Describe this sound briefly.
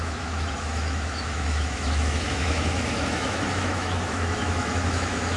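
Pair of South Shore EMD GP38-2 diesel locomotives, 2004 and 2007, running as they haul a freight train toward the listener. A steady low engine hum with wheel and rail noise slowly grows louder as the train nears.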